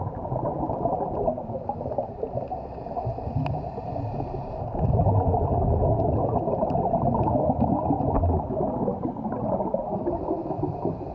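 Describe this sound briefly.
Muffled underwater noise through a camera housing: a scuba diver's breathing.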